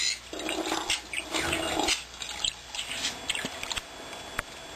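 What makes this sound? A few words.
budgerigar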